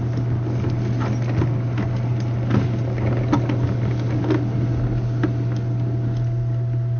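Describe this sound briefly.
O gauge model locomotive running with a short goods train: a steady electric-motor hum under irregular clicking of the wheels over rail joints and pointwork.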